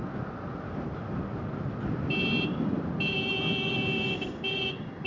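Vehicle horn honking four times, starting about halfway in, the second blast the longest, over the steady running and road noise of a motorcycle on the move.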